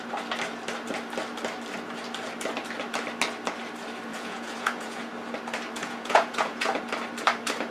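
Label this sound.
batter stirring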